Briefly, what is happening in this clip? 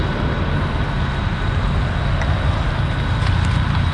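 Steady low engine rumble heard from a distance, even and unchanging, with a few faint steady tones above it.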